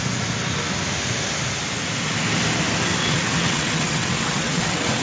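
Traffic on a rain-wet road in drizzle: a steady hiss of tyres on wet tarmac over a low engine hum, a little louder about halfway through.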